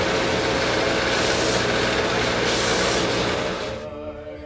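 Stationary belt sander running with a steady hum while a small block of wood is pressed against the belt, the grinding rasp swelling twice, about one and a half seconds in and again about three seconds in. The noise dies away about four seconds in.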